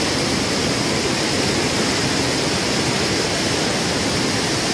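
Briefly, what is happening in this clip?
Loud, steady rush of a fast-flowing river running through rapids.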